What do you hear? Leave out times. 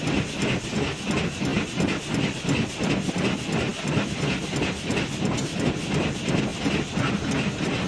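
Power forging hammer striking a red-hot steel bar on its anvil in a fast, steady run of blows, over the hiss and clatter of the machine.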